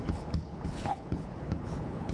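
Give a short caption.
Chalk writing on a blackboard: a string of short, irregular scratches and taps from the chalk strokes over a steady background hiss.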